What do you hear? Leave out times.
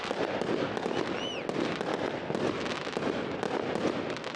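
Aerial fireworks display: shells bursting in rapid, nearly continuous volleys of bangs, with crackling stars between them.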